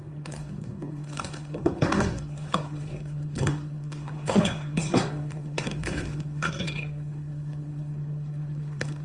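Metal pry bar scraping and knocking against broken ceramic tile and mortar while a shower curb is being demolished, with irregular clinks of tile pieces, the loudest a little under four and a half seconds in. The knocking dies away for the last couple of seconds, leaving a steady low hum.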